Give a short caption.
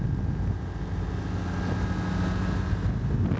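Ultralight aircraft engine and propeller droning steadily in flight, with wind buffeting the microphone.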